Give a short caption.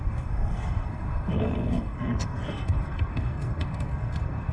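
Gray plastic interlocking deck mat tiles being shifted and pressed by hand on a boat deck, giving a few light clicks and taps.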